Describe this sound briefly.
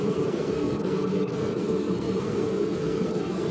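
Steady drone of a ventilation blower, such as a laser cutter's exhaust fan, running continuously.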